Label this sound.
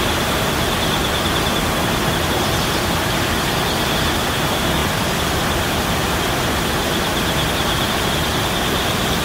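ambience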